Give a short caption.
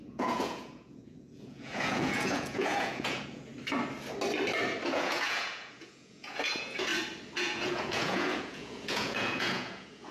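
Metal cookware, pressure cookers and steel utensils, clanking and clattering over and over as they are handled, stacked and set down.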